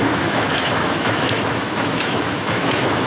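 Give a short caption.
Heidelberg 28×40 offset printing press running, a loud steady mechanical clatter with a regular ticking beat from its cycling grippers and sheet delivery.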